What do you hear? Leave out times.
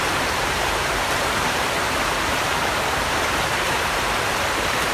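Shallow rocky creek rushing steadily over stones.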